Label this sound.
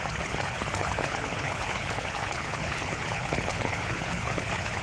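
rain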